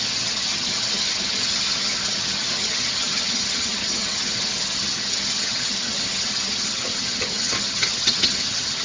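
Chicken and broccoli stir-fry sizzling steadily in a frying pan as cornstarch is poured in. A few light taps near the end.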